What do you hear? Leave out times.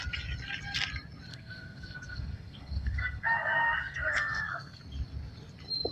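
Leaves and branches rustle in three bursts as a small monkey moves through a pomelo tree.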